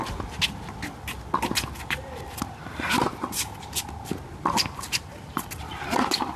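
Tennis rally: a ball struck by rackets back and forth about every second and a half, the hit about three seconds in the loudest, with footsteps and shoes scuffing on the court between shots.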